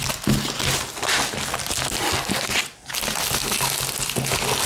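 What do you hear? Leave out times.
Plastic shrink wrap crinkling and tearing as it is pulled off a cardboard board-game box.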